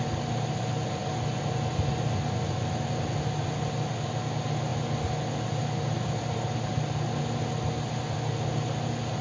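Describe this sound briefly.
Electric fan running with a steady hum and whir, with a thin constant tone over it.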